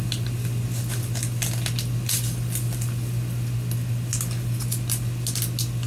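Toy packaging being handled: scattered light clicks and ticks, with a single thump just after the start, over a steady low hum.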